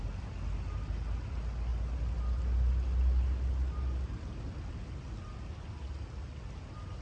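Riverside outdoor ambience: a low rumble that swells over the first few seconds and eases about four seconds in, over a faint steady hiss. A faint short beep repeats about every second and a half.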